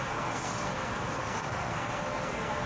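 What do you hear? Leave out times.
Steady factory-floor noise of an automotive glass pre-processing line running: a continuous whir of roller conveyors and machinery with faint steady whines.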